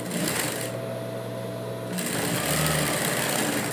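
Straight-stitch sewing machine with its motor humming, a short burst of stitching about half a second in, then stitching steadily from about two seconds in to the end.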